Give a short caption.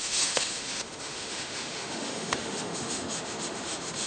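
Friction fire-making: a wooden stick worked hard against a wooden plank, a continuous rasping scrape of wood on wood, as the friction heats the wood toward an ember in the tinder.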